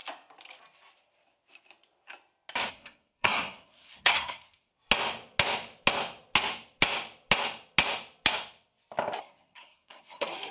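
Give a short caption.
Sheet-metal fabrication on a steel patch panel: a few scratches and taps.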